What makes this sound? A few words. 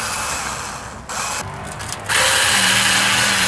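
cordless screwdriver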